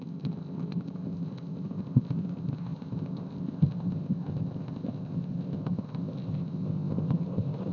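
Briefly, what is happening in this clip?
Underwater ambience picked up by a submerged camera: a muffled, crackling rumble of moving water, with a faint steady high tone underneath.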